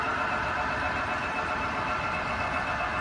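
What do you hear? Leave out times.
Large-scale garden railway freight train rolling along its track.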